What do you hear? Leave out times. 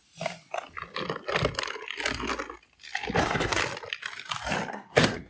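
Dry mortar mix poured from a paper sack into a bucket: the sack crackling and the powder pouring in, in irregular bursts with short pauses.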